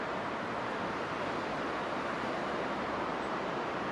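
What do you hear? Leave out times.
Steady rushing noise of a station platform with a commuter train standing at it, no distinct knocks or announcements.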